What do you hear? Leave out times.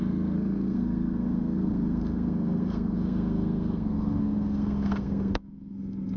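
Can-Am Outlander 1000's V-twin engine running under way.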